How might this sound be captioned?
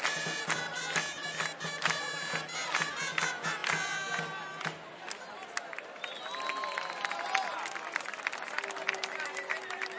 gralles no volem ser una regio d espanya
una, ser, espanya, regio, no, gralles, d, volem